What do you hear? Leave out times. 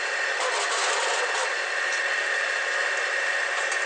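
Screw flight cold rolling machine running steadily with a constant high whine, steel strip rubbing as the spiral flight forms, with a few light clicks.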